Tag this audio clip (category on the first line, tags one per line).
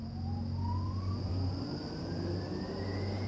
Soundscapes > Urban
streetcar
tram
transport